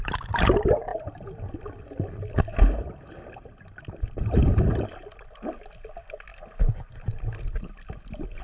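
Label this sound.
water splashing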